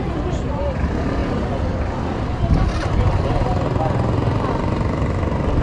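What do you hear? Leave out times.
Busy street ambience: a steady low rumble of traffic with indistinct chatter of passers-by.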